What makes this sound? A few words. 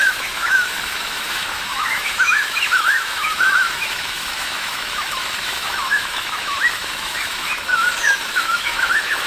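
frying fish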